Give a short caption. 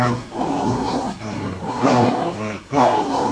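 A dog growling over and over in short bursts, on an old cassette home recording.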